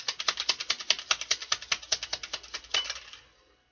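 A deck of tarot cards being shuffled by hand: a fast, even run of card clicks, about ten a second, that thins out and stops a little past three seconds in.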